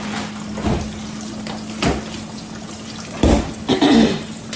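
Pork chops frying in a pan, a soft sizzle with a steady hum under it, broken by a few knocks, the loudest about three and a half seconds in.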